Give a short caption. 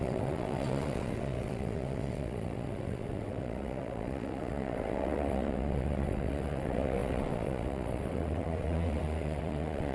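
Wind rumbling over a bike-mounted action camera's microphone while cycling, with road traffic alongside.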